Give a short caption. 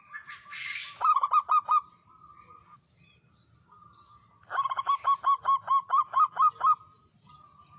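Zebra dove (local perkutut) singing.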